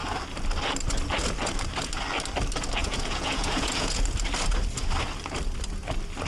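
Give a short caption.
Mountain bike riding down a rough dirt forest trail: tyres crunching and rattling over dirt, roots and rocks, with a constant clatter of sharp knocks from the bike and a low rumble.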